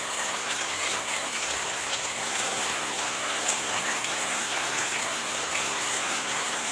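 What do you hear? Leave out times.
Steady rain falling: an even hiss with many fine drop ticks scattered through it, holding the same throughout.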